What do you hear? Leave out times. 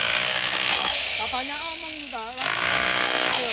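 A 900-watt APR AP35 rotary hammer drill in chipping mode, its SDS Plus pointed chisel hammering into a hard concrete paving block in three loud bursts.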